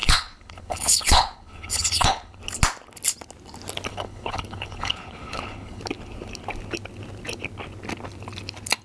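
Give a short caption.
Bubble gum chewed close to the microphone with soft wet smacking, broken by sharp gum pops.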